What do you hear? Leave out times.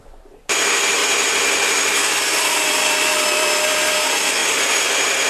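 A few faint clicks as a table saw's mitre gauge is set.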